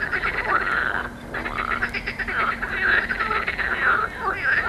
Frogs in the night, Zoom H4n Pro